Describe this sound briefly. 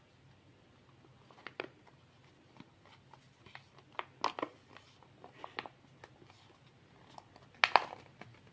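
Folded origami paper crinkling and crackling in the hands as a paper boat is pulled open and shaped: scattered sharp crinkles.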